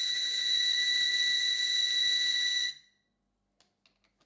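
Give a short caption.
Benchtop oil friction tester's electric motor starts and runs with a low hum.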